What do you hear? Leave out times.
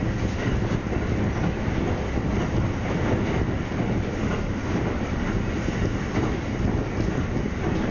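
Electric commuter train of the JR Yokosuka Line heard from inside the car while running at speed: a steady rumble of wheels on rail with rhythmic clickety-clack.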